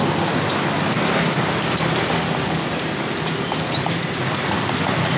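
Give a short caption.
Fried snack pieces rattling and clicking in a plastic cup as they are stirred and tossed by hand, many small quick clicks over a steady background hiss.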